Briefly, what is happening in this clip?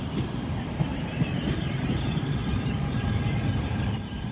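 NJ Transit electric push-pull train of bilevel coaches passing close by: a steady rumble of wheels on rail with a regular clickety-clack over the rail joints.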